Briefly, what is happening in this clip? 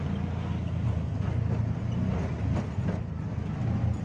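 Auto-rickshaw (tempo) engine running steadily as it drives, heard from inside the cab, with frequent knocks and rattles from the body.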